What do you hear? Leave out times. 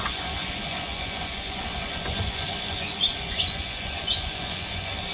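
Steady background hiss.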